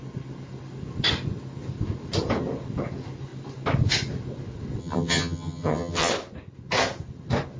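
Irregular knocks and clicks of a screwdriver and hands working on the metal underside and fittings of a Modena PX 6011 V slim cooker hood while it is being mounted, getting busier in the second half, the loudest knock about two thirds through.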